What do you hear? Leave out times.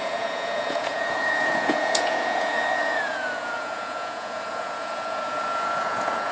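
BioLite CampStove's built-in fan blowing air into the fire, a steady whir with a thin whine.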